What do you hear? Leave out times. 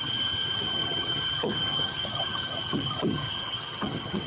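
Steady chorus of rainforest insects.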